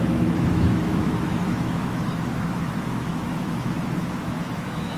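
A distant motor vehicle's engine droning low and steady, slowly fading away as it passes.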